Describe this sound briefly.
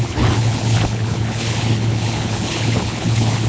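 Yamaha outboard motor running with a steady low hum as the boat moves, with wind buffeting the microphone and water rushing past the hull.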